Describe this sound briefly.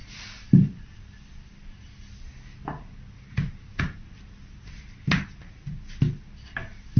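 Wooden rolling pin and hands working a sheet of pastry dough on a stone countertop: irregular soft knocks and thumps, about a dozen.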